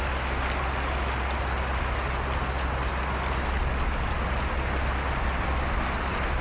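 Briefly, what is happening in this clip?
Small tug's diesel engine droning steadily as it moves the survey vessel along, with water rushing at the bows and some wind.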